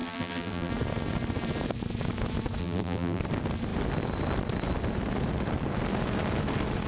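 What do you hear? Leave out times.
Quadcopter drone's electric motors and propellers buzzing steadily, heard from the camera mounted on the drone itself, with wind rushing over the microphone.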